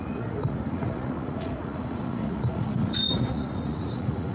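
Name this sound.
whistle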